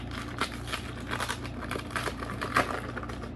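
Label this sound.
foil wrapper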